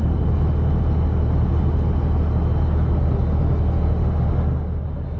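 Fishing trawler's engine running steadily with a deep hum and a wash of noise above it, easing off slightly about five seconds in.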